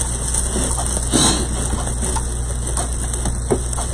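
Light rustling and scattered soft ticks of plastic deco mesh being handled as a tie is threaded through it, over a steady low hum.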